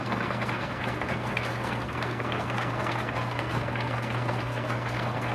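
Antique Champion post drill press running under line-shaft power: a steady low hum from the drive under a continuous clatter of its belts, pulleys and gears.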